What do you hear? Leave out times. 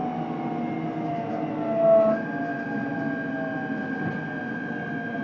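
Running sound heard inside a JR East E129 series motor car: the Toyo Denki VVVF inverter and traction motors whine in several tones that slowly fall in pitch as the train slows, over the rumble of the wheels on the rails.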